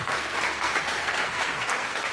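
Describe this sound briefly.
Audience applauding steadily, many hands clapping together, in response to a speech's punchline.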